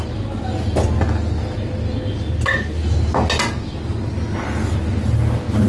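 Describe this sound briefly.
Kitchen knife chopping peeled pineapple on a plastic cutting board.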